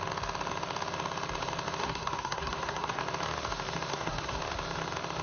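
Two-stroke grass-cutter engine on a drag bicycle running steadily through an aftermarket racing exhaust built for four-stroke engines, a fast, even buzzing exhaust note.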